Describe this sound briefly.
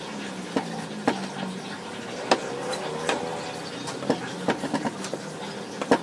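Kitchen knife cutting a sheet of soft rice-flour dough into noodles on a stainless steel work surface: scattered, irregular light taps and clicks as the blade presses through and meets the metal.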